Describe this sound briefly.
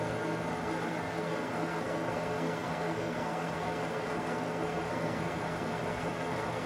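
Instron universal testing machine's crosshead drive running steadily as it pulls a yarn specimen in tension, a steady mechanical hum made of several fixed tones.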